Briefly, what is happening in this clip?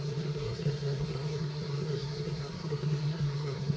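Steady mechanical hum and low rumble with a hiss over it, from the water circulation and pumping of a fish-farm tank, picked up by an underwater webcam. It stays unchanged throughout, with no separate events.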